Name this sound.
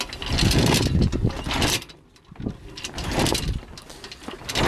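sailboat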